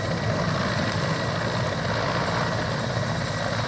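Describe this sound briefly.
Mil Mi-8 helicopter's twin turboshaft engines and main rotor running: a low rotor beat under a turbine whine.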